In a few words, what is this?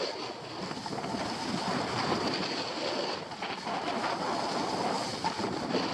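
snowboard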